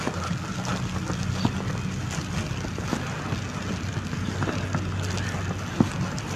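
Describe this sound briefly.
Steady outdoor street noise on a phone microphone: an even hiss over a low hum, with scattered crackles and clicks.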